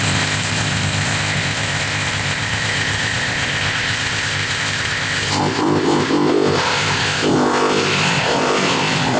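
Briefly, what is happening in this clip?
Car engine running out of the car on a test stand, idling steadily.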